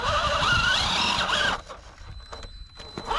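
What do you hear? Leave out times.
Radio-controlled rock crawler climbing concrete rubble: its electric motor and gears whine, rising and falling with the throttle, while the tyres scrape and knock on the rock.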